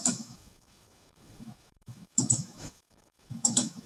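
Three computer mouse clicks, each a quick double tick of the button pressing down and releasing: one right at the start, one about two and a half seconds in and one near the end.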